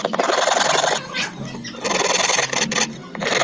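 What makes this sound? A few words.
handsaw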